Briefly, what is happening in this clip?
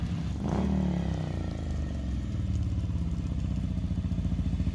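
Freshly rebuilt 1981 Ducati 900 Mike Hailwood Replica's 864 cc desmo V-twin engine.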